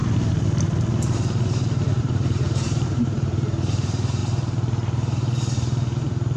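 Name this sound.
dog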